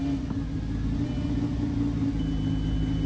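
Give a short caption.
Car engine holding a steady fast idle just after a cold start.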